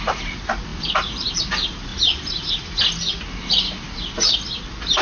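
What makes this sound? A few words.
bird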